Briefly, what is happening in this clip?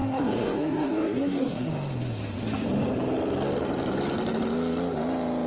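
Race car engine revving and easing off as it weaves through a cone slalom.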